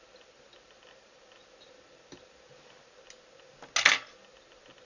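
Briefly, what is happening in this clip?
Handling sounds of fly tying at a vise: a few small clicks and knocks from tools and fingers.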